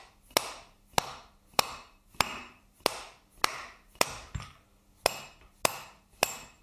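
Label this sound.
hammer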